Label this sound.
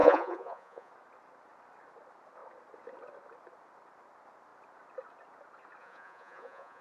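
water splash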